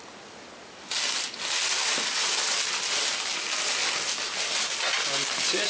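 A plastic bag rustling and crinkling as it is handled and pulled open around a boxed power supply. It starts about a second in, after a single click, and goes on loud and crackly.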